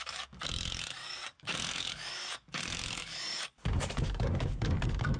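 Cordless 20-volt impact wrench spinning the lug nuts off a steel wheel in four short bursts of about a second each, one per nut, each ending in a brief rising whine. Then the loose steel wheel clunks and rattles as it is pulled off the wheel studs.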